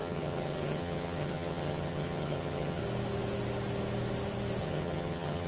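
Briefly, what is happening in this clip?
Cabin sound of a 2002 Blue Bird CS transit bus under way, its Cummins ISC inline-six diesel and Allison B400R automatic transmission running.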